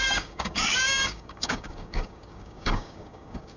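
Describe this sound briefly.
Pen-style electric precision screwdriver whirring in three short runs, each a brief whine that bends in pitch, backing out the screws that hold a laptop's hard drive.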